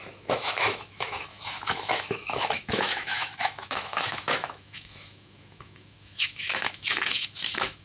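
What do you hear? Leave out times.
Hands handling cardboard and paper packaging: a box and a paper manual rustle and crinkle, pages are flipped, and small taps and clicks sound in three spells with short quiet gaps between.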